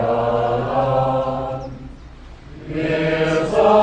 clervaux, procession walk
Outside on the town streets. A choir walking by at the Mother Gods Procession day.
Clervaux, Prozessionsweg
Draußen auf der Straße. Ein Chor geht vorbei am Tag der Muttergottesprozession. Aufgenommen von Pierre Obertin im Mai 2011.
Clervaux, procession
En extérieur, dans les rues de la ville. Une chorale marchant le jour de la procession de la Vierge. Enregistré par Pierre Obertin en mai 2011
Project - Klangraum Our - topographic field recordings, sound objects and social ambiences